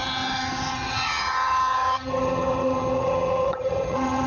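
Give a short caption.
Jointer running and planing a walnut board: the machine's steady tones over the noise of the cutterhead knives cutting the wood.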